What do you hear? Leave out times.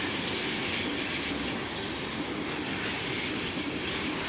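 Freight train hauled by several diesel-electric locomotives rolling past.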